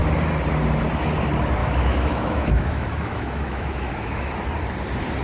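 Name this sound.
traffic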